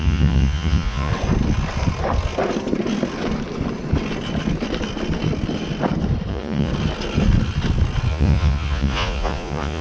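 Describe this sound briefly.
Mountain bike riding over a dirt singletrack: tyres rolling over the rough trail, with the chain and frame rattling and knocking irregularly over the bumps.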